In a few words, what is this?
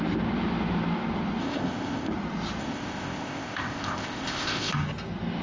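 handling noise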